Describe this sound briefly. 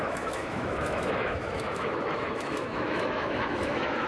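An F-16 Fighting Falcon's jet engine during an aerobatic display pass.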